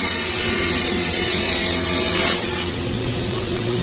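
Table saw running as a strip of wood is ripped along the fence. The cutting noise ends about two and a half seconds in, and the saw keeps running with no load.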